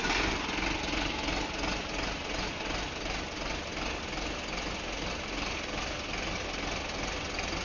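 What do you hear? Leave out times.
Sonalika DI-750 III RX tractor's diesel engine starting.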